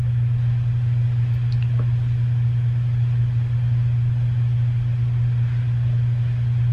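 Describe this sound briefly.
Steady low hum of room background noise.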